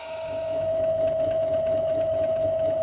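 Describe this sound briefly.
Small benchtop metal lathe switched on and running with a steady hum, turning a copper boiler tubeplate disc while the tool takes light, intermittent cuts.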